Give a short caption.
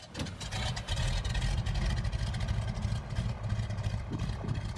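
Single-engine floatplane taking off from a lake.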